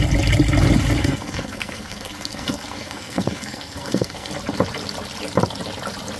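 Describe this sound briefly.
Water running and splashing, with scattered knocks and clicks of things being handled.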